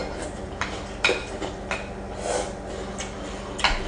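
Milk being drunk straight from a glass bowl: a few scattered sharp mouth clicks. Near the end a wooden spoon clinks against the glass bowl, with one low knock.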